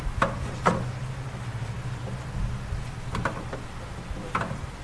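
A handful of sharp plastic clicks and knocks as a hand works at the headlight bulb covers and connectors behind a pickup's headlight housing, over a steady low hum.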